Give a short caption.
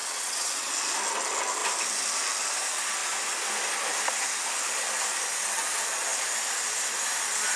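Tyco Burlington Northern electric model diesel locomotive and freight cars running on the layout track.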